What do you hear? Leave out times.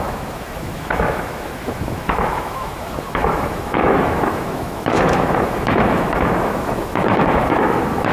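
Fireworks display.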